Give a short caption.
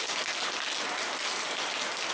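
Steady rain falling on a garden and a wet terrace: an even hiss made up of many separate drop hits, with a few louder single drips standing out.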